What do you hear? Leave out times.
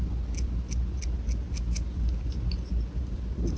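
Small craft-knife blade cutting and scraping a dried avocado seed.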